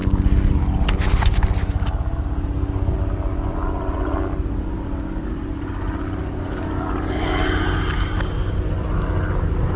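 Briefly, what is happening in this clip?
5-inch FPV racing quadcopter's brushless motors and propellers running with a steady hum, as heard from the onboard action camera.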